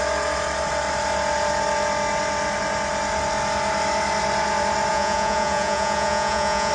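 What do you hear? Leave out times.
Excavator engine and hydraulic drive running steadily while an excavator-mounted auger drills into sandy soil, with a constant whine over the engine drone.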